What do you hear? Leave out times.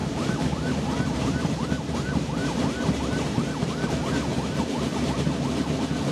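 A school marching drum band of snare, tenor and bass drums plays a dense, steady beat.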